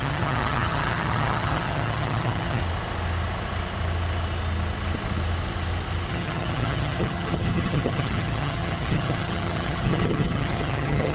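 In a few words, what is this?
boom lift engine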